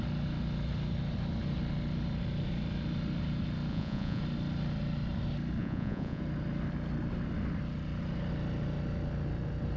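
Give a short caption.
Small outboard motor on an inflatable dinghy running steadily at cruising throttle under load while towing an inflatable tube, with water hissing along the hull.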